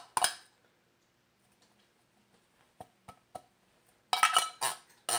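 A utensil scraping the inside of an opened tin soup can, clearing out leftover chicken noodle soup: a few quick scrapes at the start, a pause with a few faint taps, then a quicker run of scrapes in the second half.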